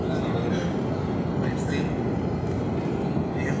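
Airliner cabin noise in flight: a steady, loud low rumble of engines and rushing air.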